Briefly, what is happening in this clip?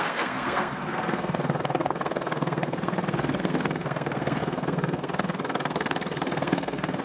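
AH-64 Apache helicopter's rotors and turbines running steadily overhead.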